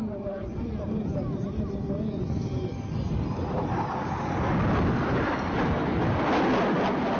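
A Northrop F-5 fighter jet's twin turbojets rushing past in a low fly-by, the loud roar building from about two and a half seconds in and peaking in the second half. Spectators' voices are heard under it at first.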